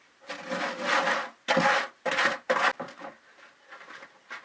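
Rough scraping and rubbing strokes from hand work on building material. About five loud, noisy strokes come in the first three seconds, then fainter ones.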